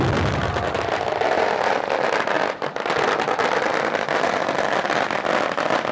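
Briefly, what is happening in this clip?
Strings of firecrackers going off on the ground in a continuous, rapid crackle of pops.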